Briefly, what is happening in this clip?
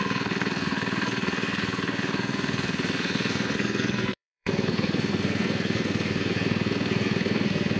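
Small engine running steadily at an even speed, the motor of a water pump draining a pond.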